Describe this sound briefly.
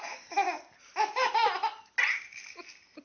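A baby laughing hard in repeated bursts.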